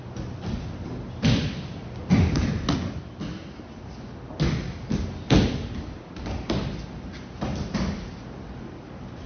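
Repeated irregular thuds of bodies landing on tatami mats as aikido students are thrown and take breakfalls during paired practice, several people falling at different moments.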